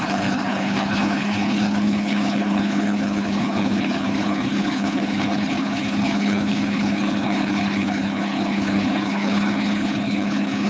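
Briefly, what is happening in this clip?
Diesel farm machinery at a maize silage harvest running steadily: a Fendt tractor with a silage trailer and a self-propelled forage harvester chopping maize.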